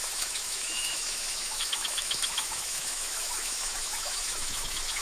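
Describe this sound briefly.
Steady running water, pouring and trickling.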